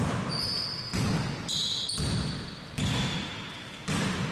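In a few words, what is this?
basketball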